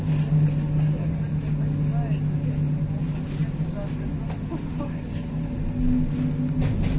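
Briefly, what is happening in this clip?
Interior of a moving Pesa Fokstrot 71-414 low-floor tram: a steady low hum that swells and fades several times over a continuous rolling rumble, with scattered clicks and knocks.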